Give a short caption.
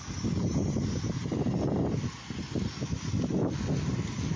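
Wind buffeting the microphone of a bicycle-mounted camera while riding, mixed with road rumble: a loud, uneven low rush that swells and dips from moment to moment.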